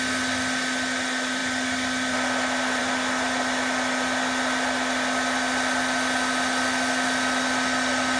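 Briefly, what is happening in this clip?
Hair dryer running: a steady rush of air with a motor whine.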